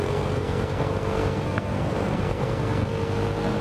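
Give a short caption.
Go-kart engine running under way, its pitch rising and falling with the throttle, mixed with heavy wind and road noise on the kart-mounted camera.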